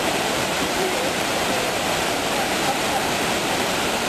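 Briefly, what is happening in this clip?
Savica waterfall's twin falls pouring into their plunge pool.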